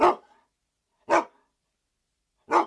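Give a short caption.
A dog barking.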